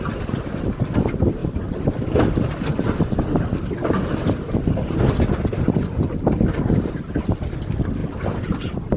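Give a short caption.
Wind buffeting the microphone, with water slapping and lapping against the hull of a small boat drifting on choppy open water.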